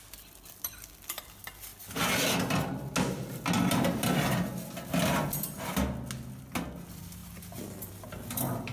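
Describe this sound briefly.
Chrome wire rack of a Pensonic AE-19N electric oven being handled, clinking and rattling in irregular bursts, with crinkling of its plastic wrapping.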